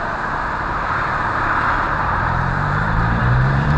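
Steady road and tyre noise inside a car on a freeway. From about two seconds in, the car's engine rises slowly in pitch as the car speeds up.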